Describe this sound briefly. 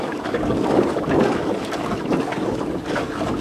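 Wind buffeting the microphone and water noise from a small fishing boat moving across the lake, under a steady low hum.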